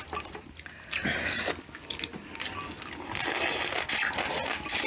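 Close-miked eating: biting into and chewing butter-garlic shrimp, with many small wet mouth clicks and smacks. A louder stretch of biting and crunching comes a little past halfway.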